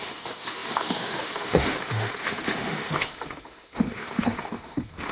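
Plastic bubble wrap and cardboard packaging rustling and crinkling as hands move them about, in irregular scratchy bouts.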